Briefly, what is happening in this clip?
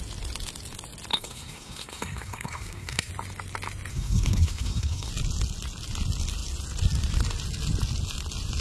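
Open wood fire crackling while chili is pounded in a stone mortar, with dull thuds among the crackles.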